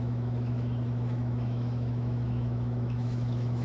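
A steady low hum with a fainter, higher tone above it.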